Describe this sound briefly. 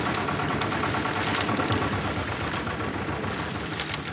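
Mechanically fed cement mixer running.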